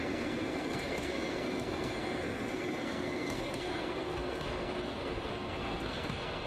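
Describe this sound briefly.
Passenger coaches rolling past at speed, steel wheels on rail with a clickety-clack over the rail joints. After the last coach passes.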